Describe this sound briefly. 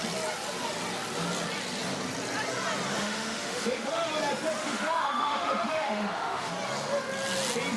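Demolition derby compact cars' engines running and revving in rising and falling sweeps, mixed with crowd chatter, with a few sharp knocks of cars hitting each other.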